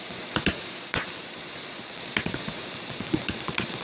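Typing on a computer keyboard: irregular keystrokes, a few scattered at first, then a quicker run of taps in the second half as a name and an email address are typed.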